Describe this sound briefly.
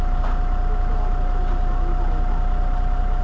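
Irisbus Iveco Citelis 18 articulated bus idling at a stop.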